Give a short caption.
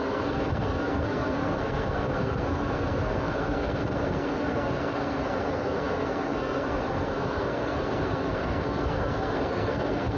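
Fire engines' diesel engines idling steadily, a constant low drone with a held tone.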